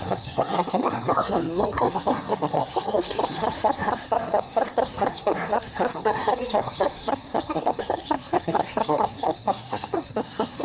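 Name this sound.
hen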